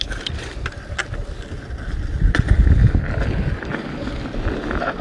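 Bicycle rolling over pavement, with wind buffeting the microphone, loudest about halfway through, and a few sharp clicks.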